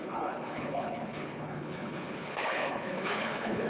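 A baseball bat striking a pitched ball in a batting cage: one sharp crack a little over halfway through, followed by a fainter knock less than a second later.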